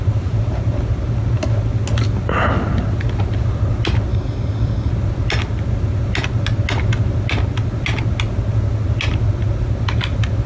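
Irregular sharp clicks of computer input, about a dozen, as the drive's property entries are stepped through, with a brief rustle about two seconds in, over a faint steady low hum.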